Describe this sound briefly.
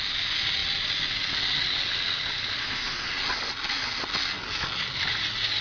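Battery-powered Tomy James toy train running on plastic track: its small electric motor and gears whir steadily with a high whine.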